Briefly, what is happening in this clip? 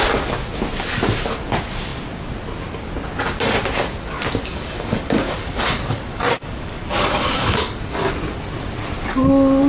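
A cardboard shipping box being opened: a small box cutter slitting and scraping along the packing tape, and the cardboard flaps knocking and being pulled open. The sound is a scatter of sharp clicks, scrapes and short rasps.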